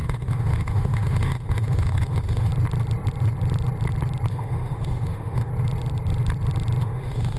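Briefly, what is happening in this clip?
Wind buffeting the microphone of a handlebar-mounted camera on a moving road bike: a loud, steady low rumble.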